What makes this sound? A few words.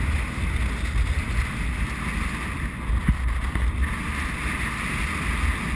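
wind noise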